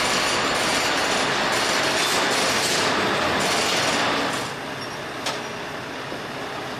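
Automatic truck-wash machinery running around a truck: a steady wash-machine noise that falls to a quieter level about four and a half seconds in, with a single click shortly after.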